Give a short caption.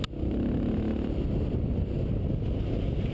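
Honda XR400's air-cooled single-cylinder four-stroke engine running hard under load, its note rising and falling with the throttle over a rough track. Three sharp knocks cut through.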